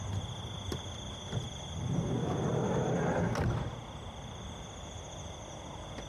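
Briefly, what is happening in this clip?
Crickets and other insects chirping steadily.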